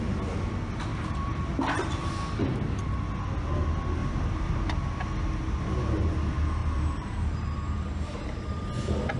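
Steady low rumble of machinery with a faint steady whine running over it, and a few light knocks about one and a half, two and a half, four and a half and nine seconds in.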